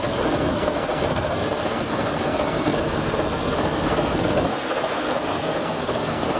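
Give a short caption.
TEM2 diesel shunting locomotive on the move, heard from its outside walkway: a steady mix of diesel engine noise and wheels running on the rails.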